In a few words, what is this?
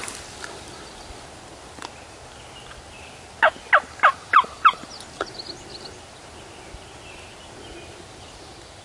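turkey call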